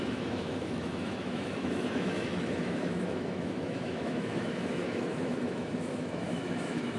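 Freight train of double-stack intermodal well cars rolling slowly past, a steady noise of wheels on rails with some clickety-clack from the cars.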